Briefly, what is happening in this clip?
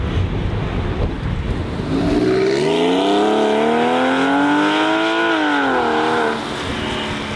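Modified performance cars accelerating away one after another, their exhausts loud and the engine note climbing and dropping back at gear changes.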